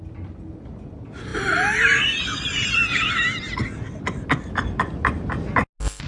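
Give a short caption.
A man laughing over a low background rumble.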